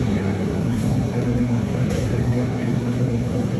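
Small helicopter hovering, its rotor and engine making a steady low drone.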